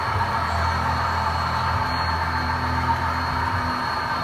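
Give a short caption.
HO scale model freight cars rolling steadily past on the layout track: a continuous running rumble with a low hum and no break.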